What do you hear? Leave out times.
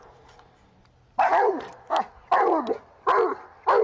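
Bloodhound baying treed: loud, full-throated bays up the tree, each dropping in pitch, in runs of two to six with short pauses between, the hound's signal that the raccoon is treed.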